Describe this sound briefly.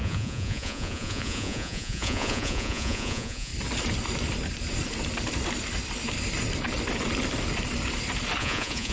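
Hardtail mountain bike ridden fast down a dirt and gravel trail: tyres rolling and crunching over loose ground and the bike rattling, with wind rushing over the camera microphone.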